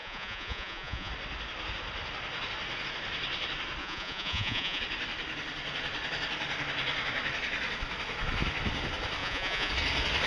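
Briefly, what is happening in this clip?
NSWGR AD60-class Beyer-Garratt steam locomotive 6029 approaching and passing under steam.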